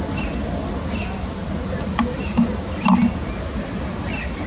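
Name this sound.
insect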